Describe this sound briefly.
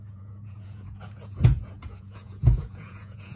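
A St Bernard and a chow chow puppy wrestling.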